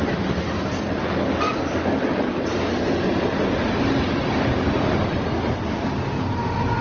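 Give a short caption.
Freight train rolling past close by: a steady rumble and rattle of cars over the rails.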